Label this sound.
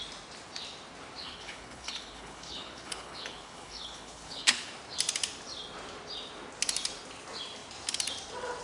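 ratchet wrench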